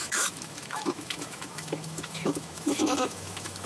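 Mother goat and her newborn kids in straw: a few soft, short bleats, then a louder bleat about three seconds in, with a brief rustle just after the start.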